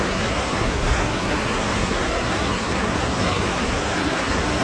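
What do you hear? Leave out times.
River water rushing through a canyon: a steady, unbroken rush of noise.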